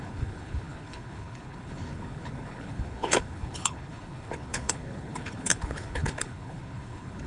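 Light, scattered clinks and ticks of ice cubes in a glass tumbler as milk is poured over them, the sharpest clink about three seconds in and a cluster of them a little later.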